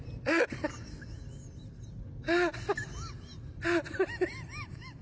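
Puppy whimpering: clusters of short squeaky whines that rise and fall, about half a second in, around two and a half seconds and again around four seconds in.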